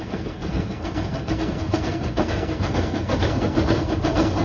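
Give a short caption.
Narrow-gauge steam locomotive drawing its coaches toward and past the listener, growing steadily louder.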